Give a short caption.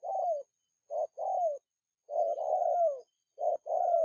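Spotted dove cooing.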